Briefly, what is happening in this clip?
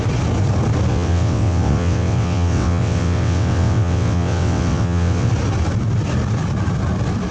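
Long container freight train passing close by.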